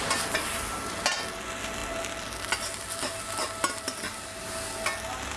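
Steel ladle scraping and clinking against a wok as fried rice is scooped out, a few irregular sharp knocks over a steady frying sizzle.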